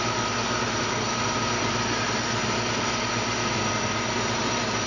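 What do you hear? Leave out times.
Metal lathe running with a steady whine from its headstock gearing and motor.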